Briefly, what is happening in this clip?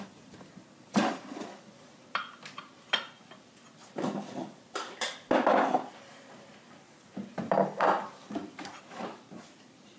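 Glassware and a glass pickle jar handled on a kitchen counter: shot glasses set down, the jar fetched, its lid taken off and the jar lifted. Irregular knocks and clinks.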